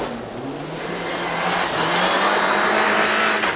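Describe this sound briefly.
Rally car's engine working hard through a gravel hairpin: the engine note climbs, holds.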